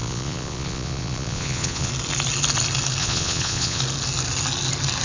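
Hot coconut-oil tempering of fried shallots and coriander leaves sizzling, then poured into a coconut-milk curry. The sizzle turns louder and hissier about one and a half seconds in as the oil meets the curry.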